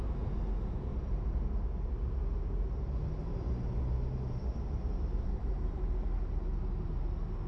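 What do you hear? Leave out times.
Interior sound of a lowered Mazda Miata's four-cylinder engine and road noise while driving.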